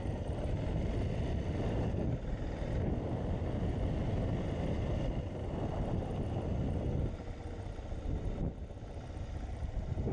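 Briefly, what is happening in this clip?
Motorcycle engine running.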